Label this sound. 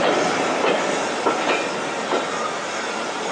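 steam train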